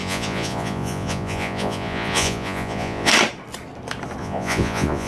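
Glossy catalog paper being handled and folded around a small wax sample: soft rustling with faint ticks, one louder crinkle a little past halfway, and a couple of light knocks on the table near the end.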